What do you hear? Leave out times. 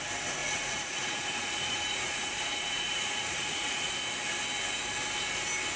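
WoodMaster WM-412 four-sided planer-moulder with four cutter heads running and planing boards: a steady loud machine noise of spinning cutters and motor, with a steady whine running through it.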